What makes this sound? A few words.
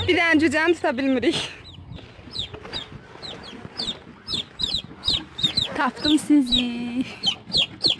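chick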